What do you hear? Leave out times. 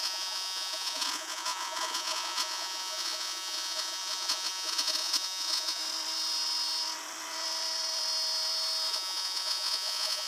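Makita handheld router running at speed while its bit cuts grooves into wood: a steady high motor whine that dips briefly now and then as the cut loads it.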